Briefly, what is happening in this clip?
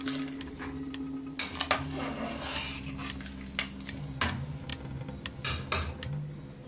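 Metal spoon and ladle stirring pea soup in an aluminium pot, with the liquid sloshing and the utensils clinking and knocking against the pot's side several times.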